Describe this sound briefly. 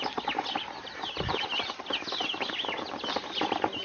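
A group of domestic ducklings peeping continuously, many short high calls overlapping, with quick clicks and splashes as their bills dabble and peck at feed in shallow water in a plastic basin.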